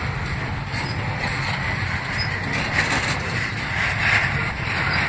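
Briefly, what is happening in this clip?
Double-stack container well cars of a CSX freight train rolling past: a steady low rumble of steel wheels on rail, with a hiss that swells and fades.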